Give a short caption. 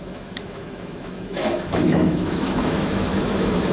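KONE Monospace traction elevator car travelling upward with a steady low motor hum.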